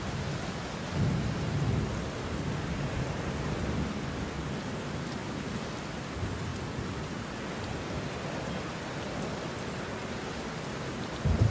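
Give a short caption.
Strong wind blowing through tall pine trees, a steady rushing hiss.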